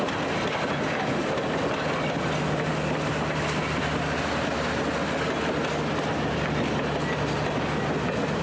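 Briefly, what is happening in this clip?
A Lionel O-scale model freight train on three-rail tubular track.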